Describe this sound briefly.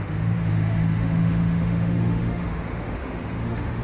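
Car engines running with a steady low hum as vehicles drive over the level crossing.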